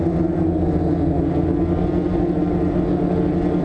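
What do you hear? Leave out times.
DJI F550 hexacopter's six electric motors and propellers, heard from the camera on board, with a steady, loud buzz. The craft is descending low over the ground to land.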